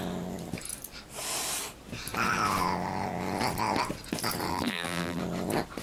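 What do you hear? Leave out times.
A dog growling while play-fighting with a cat.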